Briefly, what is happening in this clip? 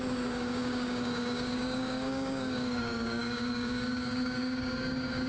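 TBS Discovery quadcopter's brushless motors and propellers whining steadily in flight, heard close up from the camera on the airframe.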